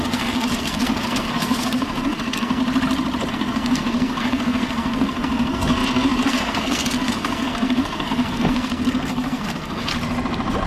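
Small outboard motor on a fishing kayak, running steadily at low revs with an even hum. A few short knocks come through, once near the start and again about eight and a half seconds in.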